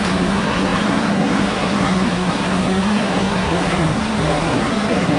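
Komatsu HD785-7 haul truck's twelve-cylinder diesel engine running steadily as the truck drives past on gravel, with a faint high whine over the engine note.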